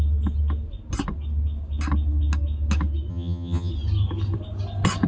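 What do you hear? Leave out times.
A small metal spoon stirring bean sprouts and egg in a miniature iron wok: irregular light clicks and scrapes of the spoon against the pan, over a low steady rumble.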